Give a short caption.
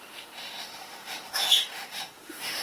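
Small clicks, scrapes and squeaks of hands handling 00 gauge model railway stock and track.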